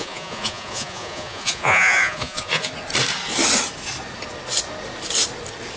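Noodles being slurped up from a bowl: a few short, noisy sucking pulls, with small clicks in between.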